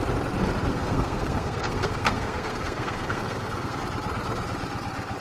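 Ural motorcycle's air-cooled flat-twin (boxer) engine running steadily, with two short clicks about one and a half seconds in.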